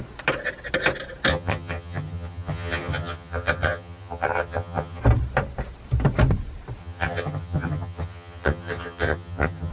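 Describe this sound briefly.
Irregular clicks, taps and knocks of plastic interior fittings being handled and pressed into place at the headliner around the rear-view mirror, with rustling between them.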